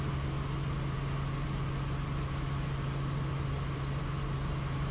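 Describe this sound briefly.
Helicopter in flight: a loud, steady drone of engine and rotors, with a constant low hum and a fainter steady whine above it.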